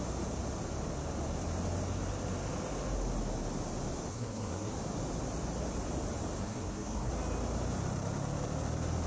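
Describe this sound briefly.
Steady rushing of the flooded Mahakali River, a fast torrent of muddy floodwater swollen by days of rain.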